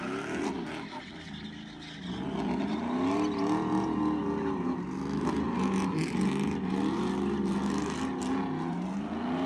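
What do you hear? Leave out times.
Pickup trucks spinning donuts on asphalt: engines revving up and falling back again and again, with tyres screeching in a cloud of tyre smoke.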